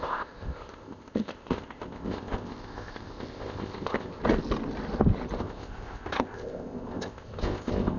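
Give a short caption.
Cube Stereo Hybrid 140 TM electric mountain bike riding fast down a dirt trail: tyres rolling on loose dirt, wind rushing on the microphone, and frequent knocks and rattles from the bike over bumps and roots.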